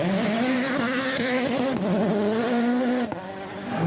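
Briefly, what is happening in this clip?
Rally car's engine revving hard and dropping through gearshifts, heard from inside the car.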